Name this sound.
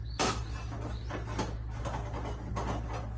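spray can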